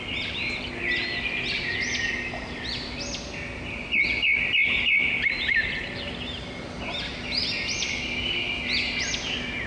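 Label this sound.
bird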